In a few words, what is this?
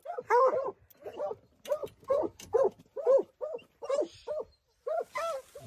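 dog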